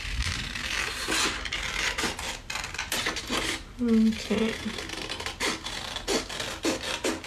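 Patterned paper being handled on a craft desk: soft, irregular rustles, scrapes and light taps as the sheet is slid and set down. A short hummed voice sound a little after three and a half seconds in.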